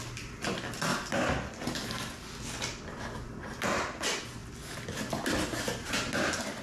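Knocks and scraping as a cardboard box is worked open inside a wooden crate. There are about five sharp knocks, the loudest about three and a half seconds in.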